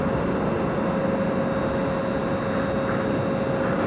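Steady machinery hum with a constant mid-pitched whine over a noisy rush, from the drop tower ride's lifting equipment while the pod sits near the top of the tower.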